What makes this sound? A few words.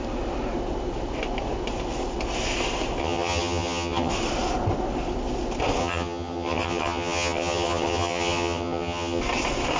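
paper rustling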